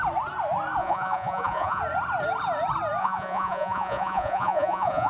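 Fire engine sirens sounding together: a fast yelp sweeping up and down about three times a second over a slower wail that rises and falls.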